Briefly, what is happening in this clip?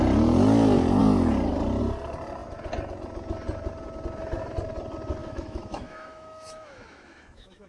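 Sherco 250 enduro dirt bike engine being ridden hard on a tight trail, revving up and falling back again and again as the throttle is worked, with knocks from the bike over roots and ruts.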